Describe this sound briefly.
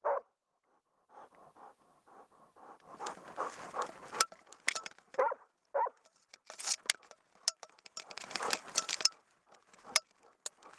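A moose-hunting dog barks close to a camera strapped to its body.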